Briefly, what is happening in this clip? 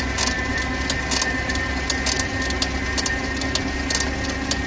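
Inside the enclosed shell of a Better.bike PEBL pedal-electric vehicle riding in rain: a steady electric whine over tyre hiss on the wet road, with raindrops ticking continuously on the canopy.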